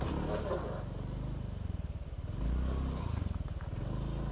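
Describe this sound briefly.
A small motor scooter's engine running and revving up and down as it is ridden over a rough track, with knocks and rattles from the bike jolting over the ground.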